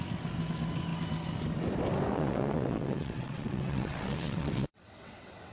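Wind buffeting the microphone of a moving two-wheeler, over a steady low engine hum. About four and a half seconds in it cuts off abruptly to quieter road traffic and engine sound.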